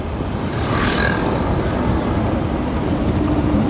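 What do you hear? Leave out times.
Auto-rickshaw running over a dirt road, with engine and road noise.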